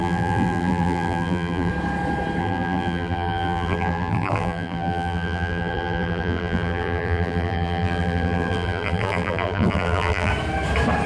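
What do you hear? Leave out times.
Knuckle-boom grapple loader on a trash truck at work: the diesel engine runs under a steady hydraulic whine that rises and falls slightly in pitch as the boom moves.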